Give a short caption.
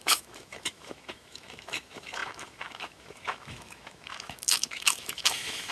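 Close-miked eating of Buldak spicy stir-fried noodles.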